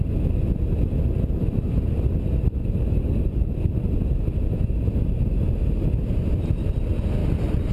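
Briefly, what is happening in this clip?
Steady, loud low rumble of wind buffeting the microphone of a camera travelling along a road, mixed with the running noise of the vehicle carrying it.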